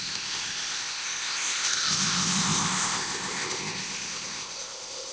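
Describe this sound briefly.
Greenmax N-gauge model of the Meitetsu EL120 electric locomotive running on curved track.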